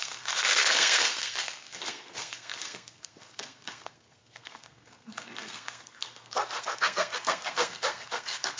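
Plastic and bubble wrap around a packed crystal crinkling loudly as it is handled. About six and a half seconds in comes a quick run of short scratchy strokes as a blade is drawn along the wrap to cut it open.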